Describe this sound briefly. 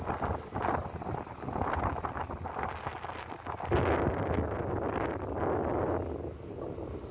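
Riding a motorbike through city traffic: the engine running under steady wind buffeting on the microphone.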